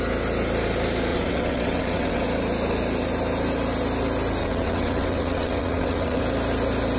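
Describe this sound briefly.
Portable band sawmill running steadily: its engine and turning band blade.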